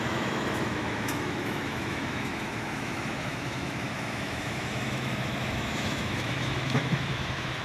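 Steady outdoor background noise with a low hum underneath, and a faint knock about seven seconds in.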